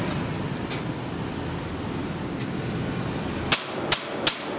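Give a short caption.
Hammer striking a cold chisel into galvanized steel sheet.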